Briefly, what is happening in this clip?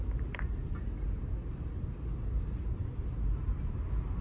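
Outdoor city street ambience: a steady low rumble.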